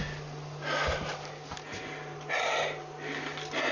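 A man breathing heavily and sighing close to the microphone, three audible breaths in all, over a faint steady low hum; a soft low thump comes right at the start.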